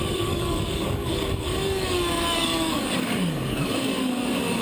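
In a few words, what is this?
race car engine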